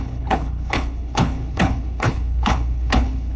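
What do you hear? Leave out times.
Instep of a sock-covered foot kicking a plywood board over and over in haisoku geri (instep kick) conditioning.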